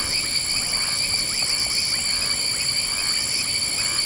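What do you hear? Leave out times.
A steady chorus of insects, several high-pitched trills holding without a break.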